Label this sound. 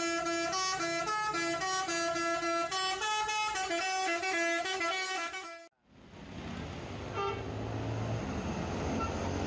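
bus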